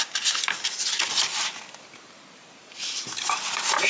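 Paper rustling and crackling as old cookbook booklets are handled and their pages turned. It comes in two spells of quick, crisp crinkles, with a quiet pause of about a second in the middle.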